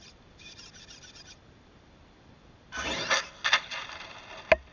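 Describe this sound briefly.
Traxxas E-Revo RC monster truck with a Mamba Monster brushless motor working close by on a rough gravel road: faint short whines and tyre scratching.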